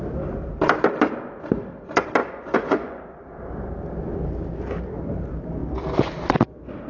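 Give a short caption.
Paintball fire: sharp cracks of paintball markers shooting and paintballs hitting.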